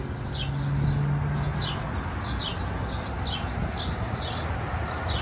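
A small bird chirping repeatedly in short, falling high notes, about two or three a second, over a low steady rumble of street traffic.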